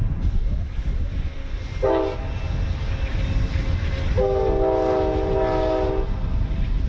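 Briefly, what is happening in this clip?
Amtrak GE Genesis diesel locomotive sounding its horn for a grade crossing.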